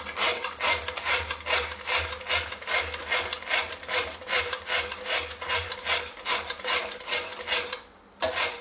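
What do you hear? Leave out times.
Small hand-held electric beater whisking curd in a steel bowl.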